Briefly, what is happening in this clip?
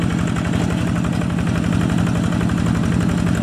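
Single-cylinder Yanmar diesel engine of a two-wheel hand tractor running steadily with a fast, even chugging while it pulls a moldboard plough through soft, wet paddy soil.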